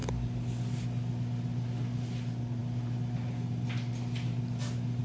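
Steady low electrical hum of room equipment, with a few faint clicks and knocks near the start and again about three and a half to four and a half seconds in.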